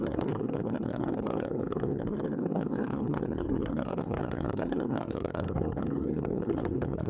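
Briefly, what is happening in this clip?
Steady wind rush buffeting a bicycle-mounted camera's microphone at about 38 km/h, mixed with the hiss of tyres running through standing water on a flooded road.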